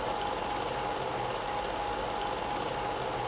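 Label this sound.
film projector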